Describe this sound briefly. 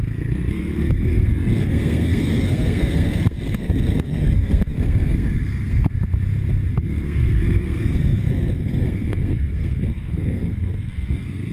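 1983 Husqvarna TC 500's two-stroke single-cylinder engine running hard on a motocross track, its revs rising and falling as the throttle is worked.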